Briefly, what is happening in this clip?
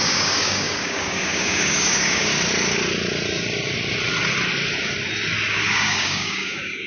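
Road traffic of motorcycles and scooters passing close by one after another, each engine swelling and fading as it goes past, with the odd car among them.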